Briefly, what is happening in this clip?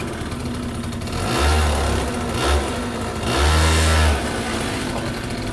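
Benelli 49X 50cc two-stroke scooter engine with a sport exhaust, idling steadily.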